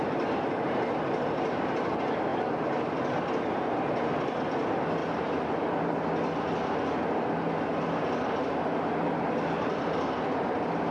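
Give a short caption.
Train made up of 4-TC coaches with a Class 33 diesel and a Class 73 electro-diesel locomotive, running steadily along the track with a continuous rail and wheel running noise.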